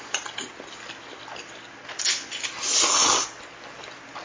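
Mouth eating sounds: small chewing clicks, then a short slurp about two seconds in and a longer slurp of chewy spicy jjolmyeon noodles about three seconds in.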